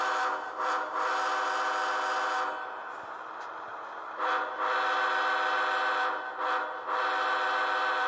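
Sound-equipped model Union Pacific ES44 diesel locomotive playing its air horn: several long, steady blasts with short breaks, dropping quieter in between.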